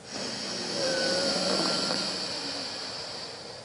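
A slow, soft inhalation through the left nostril, the right nostril held closed by the thumb, in alternate-nostril breathing: an airy hiss that swells over about a second and then fades out near the end.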